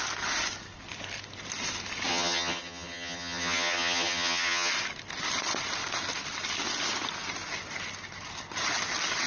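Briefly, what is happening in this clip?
Dry fallen leaves and twigs rustling and crackling in irregular bursts as a hand digs through the leaf litter and pulls up mushrooms.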